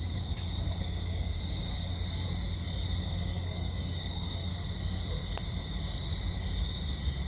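A faint, steady, high-pitched chorus of night insects, with one sharp click about five and a half seconds in.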